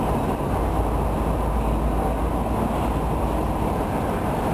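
Steady low rumble of railway station platform ambience, with no distinct events standing out.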